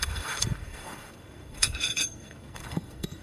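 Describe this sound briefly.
Steel rods of an adjustable pot hanger clinking and clattering against each other as they are handled.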